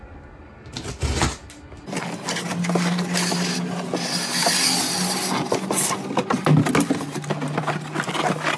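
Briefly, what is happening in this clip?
Unboxing a cordless stick vacuum: plastic wrap and cardboard rustling and crinkling as the parts are taken out, with scattered knocks and clicks.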